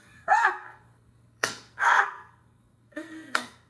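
A woman laughing in short bursts, with two sharp hand claps, one between the laughs and one near the end.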